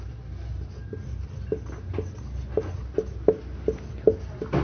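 Whiteboard marker writing on a whiteboard: a run of short squeaky strokes, about two to three a second, starting about one and a half seconds in.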